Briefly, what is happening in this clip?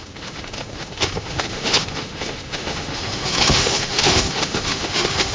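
Ice-fishing tent fabric rustling and flapping in a strong wind, with irregular light clicks and knocks.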